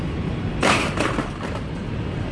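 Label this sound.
shopping cart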